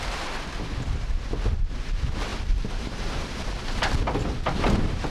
Chittaranjan Colony, Kolkata, West Bengal, India - Summer rain and storm
The mic is located on my rooftop under a tin shed. This is a typical stormy and rainy day in summer. Storm is quite common in summer. If the depression on Bay of Bengal is massive then it turns into cyclones. Every year this city face two to three cyclones, which are sometimes really massive and destructive.